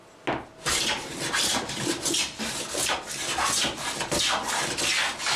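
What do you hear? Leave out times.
Hand bench plane shaving a board lengthwise. After a quiet pause there is a sharp knock.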